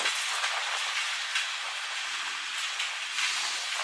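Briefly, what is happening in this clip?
Freight train's tank cars and covered hoppers rolling past, their steel wheels clicking steadily over rail joints with continuous running noise.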